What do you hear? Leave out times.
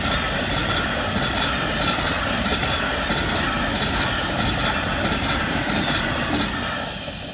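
Freight train passing at speed.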